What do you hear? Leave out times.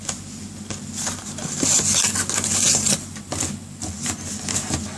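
Paper rustling and crinkling in irregular bursts as a folded leaflet and a printed instruction sheet are handled and unfolded.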